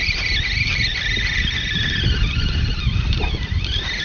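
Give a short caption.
Spinning reel being cranked.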